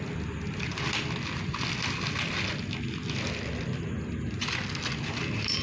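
Plastic vacuum-pack bags being handled, with scattered crinkles and light clicks, the sharpest about five and a half seconds in, over a steady low background hum.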